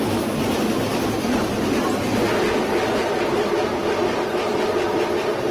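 Loud street drum ensemble playing a fast, dense rhythm of Afro-Colombian and Brazilian-style percussion.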